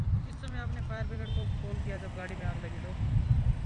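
Steady low rumble of road traffic under quieter voices talking.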